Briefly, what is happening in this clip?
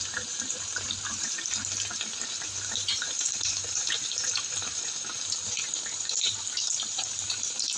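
Lumpiang Shanghai (pork-and-beef spring rolls) deep-frying in a pan of hot oil.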